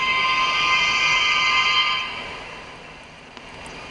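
Union Pacific diesel locomotive's air horn sounding one long, loud blast of a several-note chord as a grade-crossing warning. It holds for about two seconds, then dies away.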